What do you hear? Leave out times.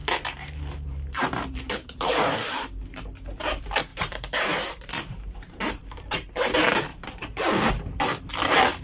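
Packing tape being pulled off its roll in repeated rasping strips and pressed onto a cardboard box.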